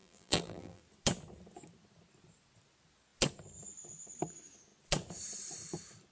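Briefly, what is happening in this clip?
A hammer striking another hammer whose head is held on a stuck valve in a Hercules ZXB engine block: about nine sharp metal taps at uneven intervals, one leaving a brief high ring. The taps drive the rust-stuck, partly open valve back down to work it loose after penetrating oil.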